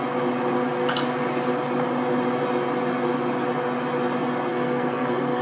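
Steady low hum of a running computer, with a single sharp mouse click about a second in.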